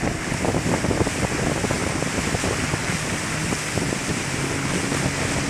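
Steady rush of wind buffeting the microphone and churning wake water behind a moving tow boat, with a low engine hum underneath.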